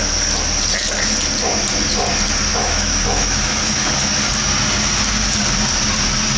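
Steady high-pitched cricket trill over a low hum, with a few soft clicks and ticks in the first half.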